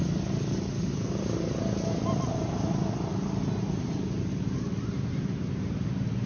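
Steady outdoor background noise, a low rumble with no clear single source, with two short faint chirps, one about two seconds in and another near the end.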